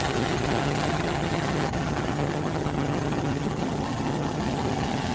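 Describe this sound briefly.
Suzuki GSX-R1000 inline-four engine at speed under heavy wind rush.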